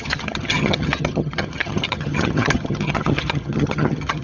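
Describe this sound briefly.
Ice skate blades on rough, scratched ice.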